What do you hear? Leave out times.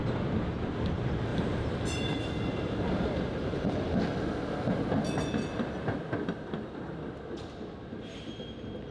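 PCC streetcar rolling along street-running rails amid city traffic.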